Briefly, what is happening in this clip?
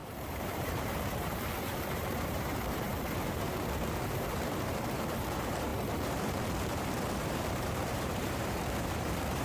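Open-cockpit cabin noise of a 1940 Waco UPF-7 biplane in level flight: a steady rush of slipstream wind over the microphone blended with the drone of its Continental W-670 seven-cylinder radial engine.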